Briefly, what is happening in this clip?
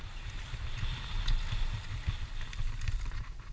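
Wind buffeting the microphone of a mountain bike's on-board camera, over the rumble and jolts of the bike running fast down a dirt forest singletrack.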